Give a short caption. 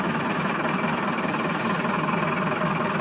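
An engine running steadily with a rapid rattling clatter, starting abruptly after a moment of silence.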